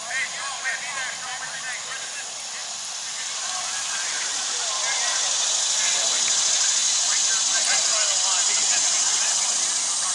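Distant voices of players and spectators calling out across an open playing field, with a steady high hiss that swells from about halfway through.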